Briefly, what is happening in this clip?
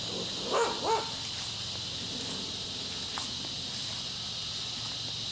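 Dog barking.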